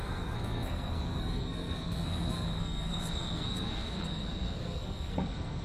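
Steady low rumble of a motor vehicle running on the road, with a faint steady high whine over it.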